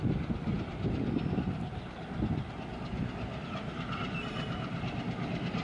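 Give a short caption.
WDM3A diesel-electric locomotive's ALCO 16-cylinder engine chugging under power as the train approaches, growing louder.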